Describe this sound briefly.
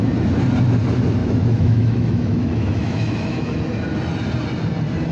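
Norfolk Southern intermodal freight train's double-stack container cars and trailer flatcars rolling past close by: a steady rumble of steel wheels on rail with rhythmic clickety-clack as the wheels cross rail joints.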